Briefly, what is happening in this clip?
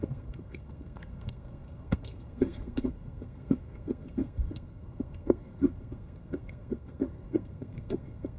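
A person chewing a dense, dry Mayday apple cinnamon ration bar.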